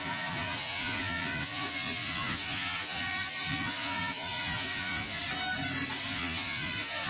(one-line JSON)
{"title": "Xianse Temple, Sanchong District - Traditional temple festivals", "date": "2008-06-14 15:40:00", "description": "Traditional temple festivals, Sony ECM-MS907, Sony Hi-MD MZ-RH1", "latitude": "25.05", "longitude": "121.48", "altitude": "6", "timezone": "Asia/Taipei"}